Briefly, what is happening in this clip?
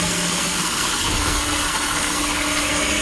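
CNC machining center boring 6Al-4V titanium with a Kennametal ModBore KCU25 boring bar under flood coolant.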